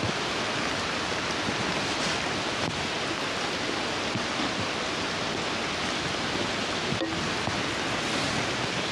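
Steady rain falling, an even hiss, with a few sharp taps scattered through it, the loudest right at the start.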